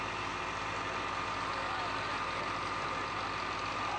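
A steady low hum with hiss over it, even throughout and without any voice.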